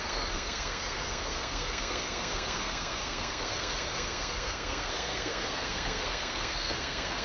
Bridge, Sound of water, Insects sounds
Nantou County, Puli Township, 水上巷, July 2016